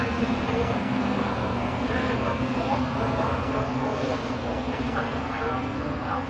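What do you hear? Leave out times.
A field of Street Stock race cars running at speed around a dirt speedway oval, their engines blending into one steady drone that swells and eases slightly as the pack passes, with a race commentator's voice over the public address heard underneath.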